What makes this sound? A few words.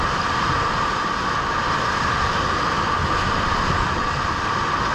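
river rapids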